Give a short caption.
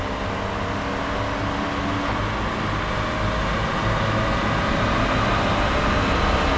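Jaguar F-Type SVR's supercharged V8 and exhaust running steadily at speed, the note slowly growing louder and brighter.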